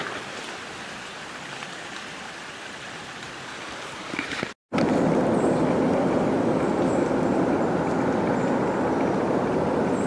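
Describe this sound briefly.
Outdoor ambient noise.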